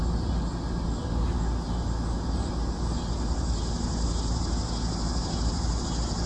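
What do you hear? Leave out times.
Insects chirring steadily at a high pitch.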